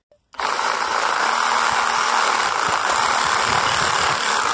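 An 18-volt cordless reciprocating saw starting up about half a second in and running steadily as it cuts through a thin branch.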